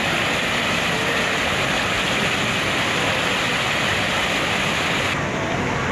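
Steady rushing splash of fountain water pouring over the rim of a wide bowl into the basin below. It cuts off suddenly about five seconds in, leaving a quieter background hum.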